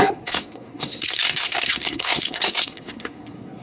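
Foil wrapper of a Panini Titanium hockey card pack being torn open and crinkled by hand: a quick string of sharp crackles, thickest from about one to three seconds in, then fading.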